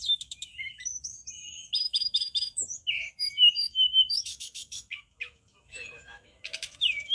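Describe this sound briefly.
A caged hill blue flycatcher (tledekan gunung) singing loudly. It gives a long, varied run of quick whistled notes that slide up and down, broken by fast trills.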